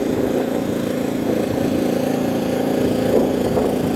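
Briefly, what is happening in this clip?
Handheld electric starter cranking a radio-controlled model airplane's engine through the propeller spinner.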